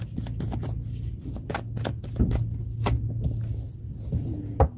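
Tarot cards being shuffled by hand and laid on a cloth-covered table: an irregular run of sharp card flicks and snaps, over a steady low hum.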